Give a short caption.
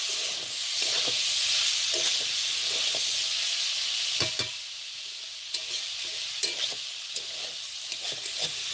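Diced jackfruit and potato sizzling in oil in a metal kadai while a spatula stirs and scrapes against the pan.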